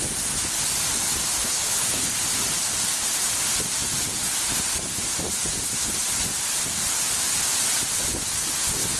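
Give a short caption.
Heavy rain falling steadily on trees and surfaces.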